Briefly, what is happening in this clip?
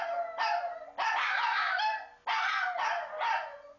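Two Shih Tzus howling along together, set off by a grandfather clock's hourly chime.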